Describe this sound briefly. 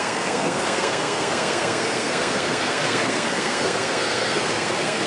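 Freight train of pressurised gas tank wagons rolling past at speed: a steady, loud rush of steel wheels on rail.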